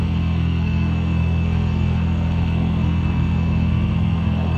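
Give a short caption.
Steady mechanical hum from a running motor or engine: a low drone with a faint high whine above it, unchanging throughout.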